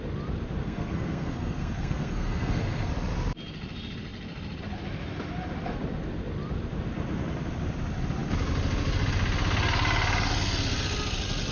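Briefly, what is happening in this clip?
Street traffic noise.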